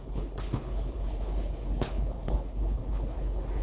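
A few faint taps and soft knocks of hands shaping yeast dough balls and setting them down on a floured worktop, the clearest tap about two seconds in, over a low steady hum.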